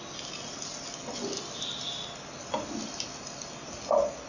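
Egg-battered bread slices sizzling and crackling in hot oil in a nonstick frying pan. A slotted spatula knocks against the pan twice, the louder knock about four seconds in.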